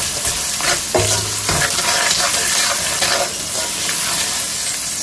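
Wooden spoon stirring and scraping onions, garlic and ground spices frying in oil in an aluminium karahi, with a light sizzle and a few sharper scrapes in the first two seconds.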